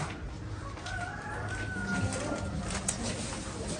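A faint bird call: one long, slightly falling note lasting about a second and a half, heard over low room noise and soft rustling.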